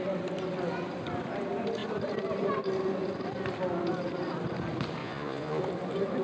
Ale Róż, Kraków, Poland - (177 BI) Aleja Róż on Sunday
Binaural recording of a Sunday atmosphere of Aleja Róż promenade with a distant event heard in the background.
Recorded with Soundman OKM on Sony PCM D100.
województwo małopolskie, Polska, 2 July